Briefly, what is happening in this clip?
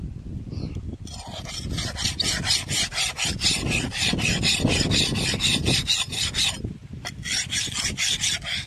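Steel blade of a curved palm-tapping sickle being rubbed rapidly back and forth over a sand-dusted sharpening surface to hone its edge. The gritty scraping strokes come in quick succession.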